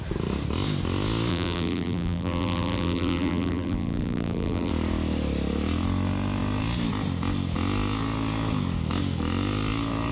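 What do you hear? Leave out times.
Single-cylinder trail motorcycle engine running steadily.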